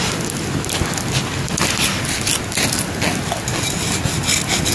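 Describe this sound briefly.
Wood campfire crackling, with irregular sharp pops, while a cleaver scrapes the charred crust off a roast wild boar leg on a wire grill.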